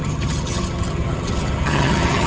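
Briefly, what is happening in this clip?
An engine idling steadily.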